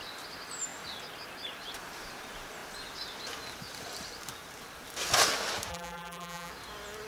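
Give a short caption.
Short sawn log rounds knocking and clacking against each other as they are handled and set into a clay bed for a cordwood wall.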